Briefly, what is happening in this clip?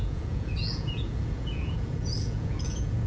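Many small birds chirping in quick, scattered calls over a steady low background hum.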